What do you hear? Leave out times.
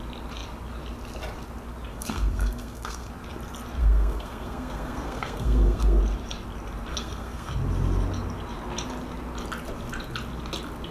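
Close-miked chewing of a mouthful of meatloaf, with many small wet mouth clicks and smacks.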